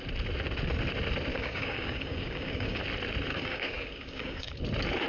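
Downhill mountain bike rolling fast over a loose, rocky trail: tyres crunching on gravel and the bike rattling over stones, with a few sharp clicks. It swells into a louder rush of noise near the end.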